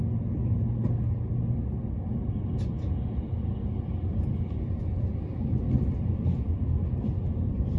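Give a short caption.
Running noise of a JR East E353 series limited express train at speed, heard inside the passenger car.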